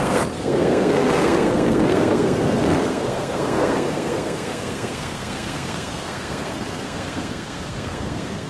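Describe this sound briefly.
Wind rushing over the microphone of a skydiver's camera during a parachute canopy swoop.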